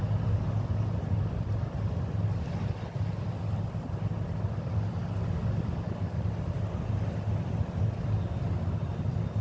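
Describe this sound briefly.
Steady low hum of a boat's engine running under way, with wind and rushing water.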